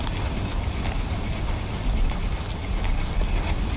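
Wind rumbling on the microphone, with faint, irregular clicking from a spinning reel being cranked to retrieve a lure.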